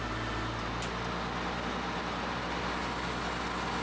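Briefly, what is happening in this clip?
Service truck's engine running steadily with a thin high whine.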